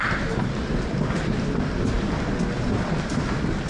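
Steady low rumble of terminal ambience and camera movement, with irregular faint knocks and a short hiss about a quarter second in.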